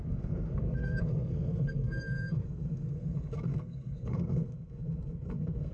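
Unpowered soapbox cart rolling along, heard from a camera mounted on it: a steady low rumble of wheels on the road and wind. Two brief high squeaks come a second or two in, and a few knocks as it rolls onto gravel.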